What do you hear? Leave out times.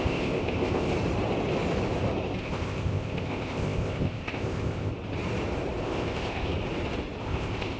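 Train rolling along the track: a steady rumble with an even clickety-clack of wheels over rail joints.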